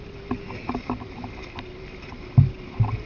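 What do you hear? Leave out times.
Muffled low knocks and thumps at irregular intervals from a small boat on the open sea, heard through a GoPro's sealed dive housing.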